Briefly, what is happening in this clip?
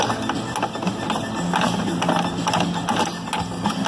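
Light, irregular clicks and small knocks of hand tools working out the small bolts around a pickup's dashboard instrument cluster.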